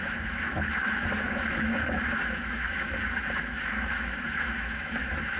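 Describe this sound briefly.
A Sprint 15 catamaran's hull moving through choppy water: a steady rush of water along the hull with scattered slaps and knocks, and a low rumble of wind on the microphone.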